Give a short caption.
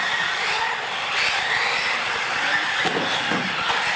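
Several radio-controlled UTV models racing on a concrete floor: small motors whining up and down in pitch as the throttles change, with tyres scrubbing and a few light knocks.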